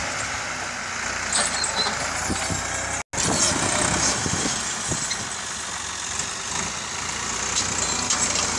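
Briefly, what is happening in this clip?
Massey Ferguson 260 tractor's diesel engine running under load as it drags a tine cultivator through dry soil.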